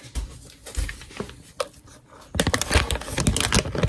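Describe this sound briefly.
Plastic bag crinkling and rustling in repeated bursts.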